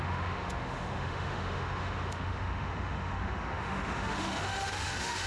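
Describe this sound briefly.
GEPRC Cinelog 35 cinewhoop drone's motors and propellers whining, the pitch rising and falling as the throttle changes, over a steady low rumble.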